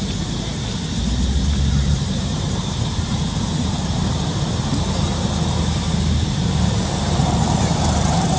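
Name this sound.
vehicle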